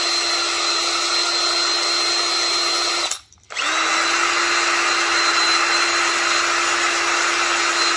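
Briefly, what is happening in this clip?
Battery drill running at a steady pitch as its bit bores into the plastic base of a die-cast toy car to widen the wheel groove.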